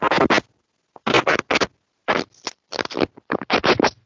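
Scratching, rustling noises in about five short clusters separated by brief gaps, picked up close to an open call microphone.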